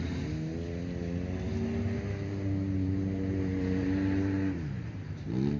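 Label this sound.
vehicle engine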